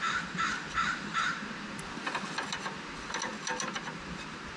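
A few faint bird calls, then several sharp, light metallic clicks of a line wrench working a brake line flare nut on the caliper, in quick succession.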